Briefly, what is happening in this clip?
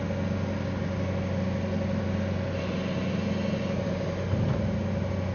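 2016 New Holland L220 skid steer's diesel engine running steadily, with a few light knocks.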